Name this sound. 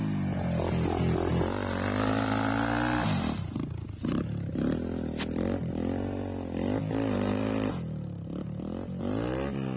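motorcycle engine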